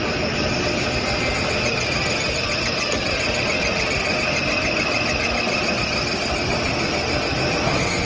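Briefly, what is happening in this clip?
A vehicle engine running with a steady high-pitched whine that shifts a little in pitch.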